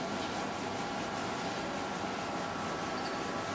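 Steady room noise with a faint steady hum and no distinct event.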